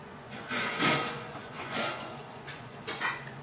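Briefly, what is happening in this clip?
Wooden chopsticks beating eggs in a ceramic bowl: uneven swishing strokes with taps against the bowl.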